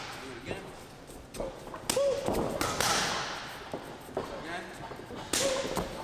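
Boxing gloves punching leather focus mitts: a few sharp smacks, one at the start, a pair about a third of the way in and a quick cluster about three-quarters through, each with a short echoing tail.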